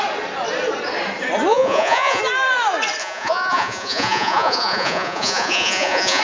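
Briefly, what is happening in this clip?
Basketball game play in a gymnasium: a ball bouncing on the hardwood court amid players' and spectators' voices calling out, echoing in the large hall.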